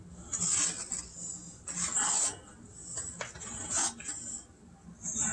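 A bare hand squishing and working thick, sticky bread dough in a mixing bowl: a few irregular wet squelches and rubs, the loudest about a second and two seconds in. The dough is thickening as flour is worked in.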